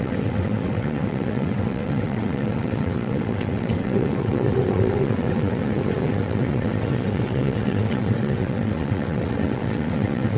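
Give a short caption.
New Holland CR8.90 twin-rotor combine running steadily under load while harvesting wheat, heard from inside the cab as a constant hum of engine and threshing machinery.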